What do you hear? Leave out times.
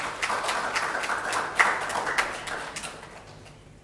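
Audience applauding.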